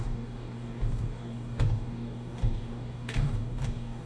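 Computer keyboard keys pressed, Ctrl plus the right arrow key, to step through saved camera shortcuts: a series of short, separate key clicks, roughly one a second.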